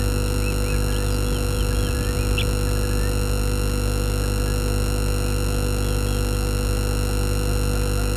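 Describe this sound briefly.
Steady electrical hum and whine made of many fixed tones at once.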